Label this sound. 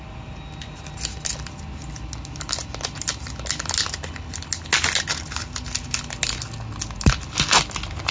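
foil wrapper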